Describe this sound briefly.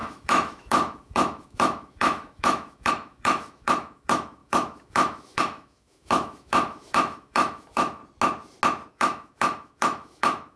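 Hand hammer forging hot steel bar stock on a steel anvil.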